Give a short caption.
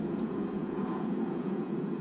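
Steady, even roar of a running forge, with a few light metal clinks now and then.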